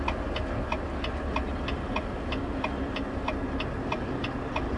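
Flasher relay ticking steadily in a semi-truck cab, about three clicks a second in an alternating tick-tock, signalling to pull over to the curb, over the low hum of the truck's diesel engine.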